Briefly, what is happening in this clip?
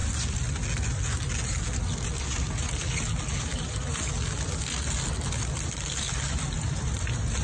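Steady low wind rumble on an outdoor microphone, with faint scattered ticks over it.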